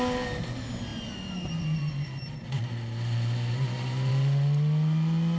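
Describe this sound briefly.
Open-wheel race car's engine heard onboard at full throttle.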